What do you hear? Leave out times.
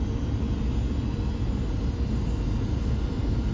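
Steady cabin noise of a Boeing 737 MAX 8 heard from a window seat beside the engine: a constant deep rumble of the CFM LEAP-1B turbofans and airflow, with a faint high whine above it, as the jet descends toward landing.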